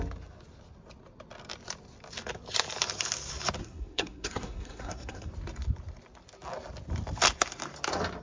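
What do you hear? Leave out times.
Metal clinks, knocks and scrapes of gearbox parts being handled and fitted in the open crankcase half of a Suzuki RM85 two-stroke engine.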